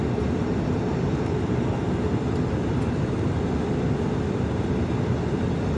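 Airliner cabin noise heard from a window seat: a steady rush of engine and airflow noise, mostly low-pitched, holding at an even level.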